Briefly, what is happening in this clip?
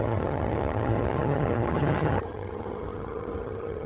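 Jet airliner engines at takeoff thrust.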